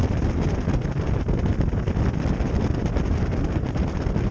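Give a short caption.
Cessna 152's four-cylinder Lycoming O-235 piston engine running steadily with a low drone.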